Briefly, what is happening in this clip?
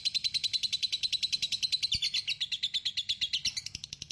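Fischer's lovebird singing a long 'ngekek'.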